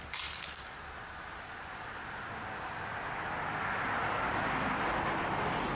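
A vehicle passing by, its noise swelling to a peak about four and a half seconds in and then fading, with a brief rustle of handling near the start.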